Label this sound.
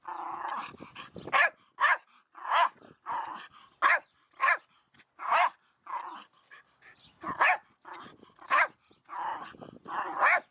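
dog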